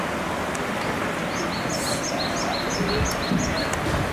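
A small bird calling in a quick series of short, high chirps, about four a second, starting about one and a half seconds in and stopping near the end, over steady outdoor background noise. A soft low thump about three and a half seconds in.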